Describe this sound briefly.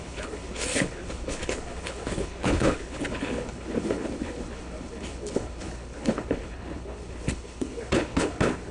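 A cardboard shipping case being opened and sealed hobby boxes lifted out and stacked. Cardboard scrapes and rustles are broken by sharp knocks as boxes are set down.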